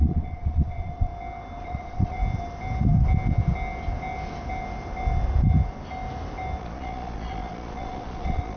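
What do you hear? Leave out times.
Japanese railway level crossing alarm ringing continuously, a rapid repeating ding, on the Hanshin Electric Railway. Short low rumbles of wind on the microphone come and go over it.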